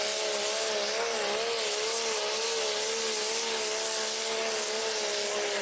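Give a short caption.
Diesel Dodge Ram pickup engine under full load pulling a weight-transfer sled.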